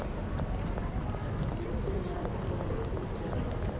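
Busy street ambience at a crowded pedestrian crossing: many voices chattering in the background, footsteps, and a steady low rumble of city noise.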